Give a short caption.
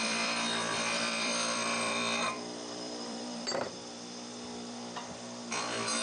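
Bench grinder running with a steady hum while a VW Beetle connecting rod is pressed against the wheel in several stretches of grinding, taking metal off to bring the rod's weight down for balancing. The grinding breaks off briefly a few times.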